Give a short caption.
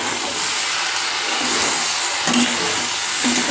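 Prawn curry with onions and tomatoes sizzling steadily in a metal kadai while a spatula stirs it, with a few scrapes of the spatula against the pan.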